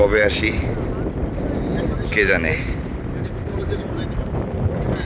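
Steady low rumble of a trawler underway, its engine mixed with wind on the microphone. A person's voice is heard briefly twice, at the very start and about two seconds in.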